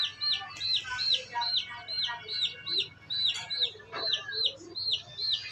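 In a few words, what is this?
chicken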